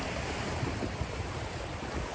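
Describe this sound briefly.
Small sea waves washing and breaking over rocks.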